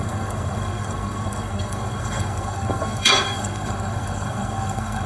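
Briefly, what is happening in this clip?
Pot of pork sinigang broth simmering on the stove, a steady bubbling over a faint even hum, with one sharp knock.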